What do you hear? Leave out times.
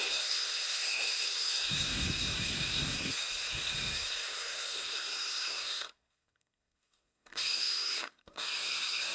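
Cordless drill spinning a brass wire brush against the aluminium block of a Reliant engine, scouring out dirt and corrosion around the cylinder-liner seats.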